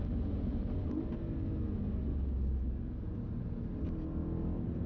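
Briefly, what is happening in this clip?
BMW M3 E92's V8 engine heard from inside the cabin on track, its pitch climbing under hard acceleration and dropping back again and again through gear changes and braking.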